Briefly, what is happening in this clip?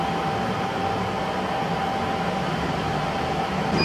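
BGA rework station running while it heats a laptop chipset to replace it: a steady hiss of hot air with a constant whine.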